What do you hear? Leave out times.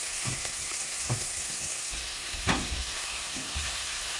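Sliced red onions and diced red pepper sizzling in olive oil in a skillet, with a spatula stirring and tapping against the pan a few times.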